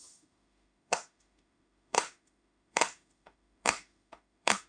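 Carrot-shaped pop-it fidget toy: bubbles pressed in one at a time, giving five sharp pops about a second apart.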